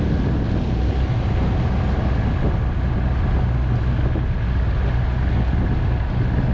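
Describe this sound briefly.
Outboard motor running at a steady cruising speed as the boat travels, with wind buffeting the microphone.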